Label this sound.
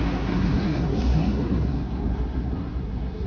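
freight train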